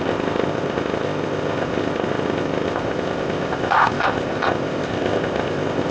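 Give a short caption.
Steady low hum of a car driving slowly, heard from inside the cabin.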